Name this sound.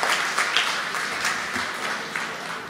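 applause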